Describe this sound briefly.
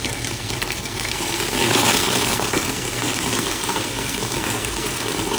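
Chopped coriander and onions sizzling in oil in a large stainless steel stockpot, stirred with a wooden spoon.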